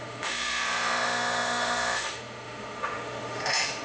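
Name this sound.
TIG welder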